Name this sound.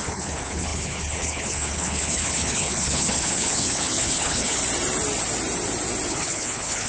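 floodwater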